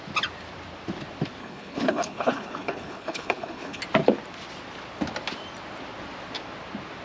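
Scattered light clicks, knocks and short rustles, irregular and about a dozen in all, of small objects being handled; the loudest knock comes about four seconds in.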